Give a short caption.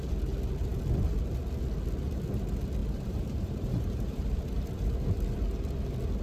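Inside a car driving on a wet highway in heavy rain: a steady low drone of engine and tyres on the wet road, with rain hitting the windscreen.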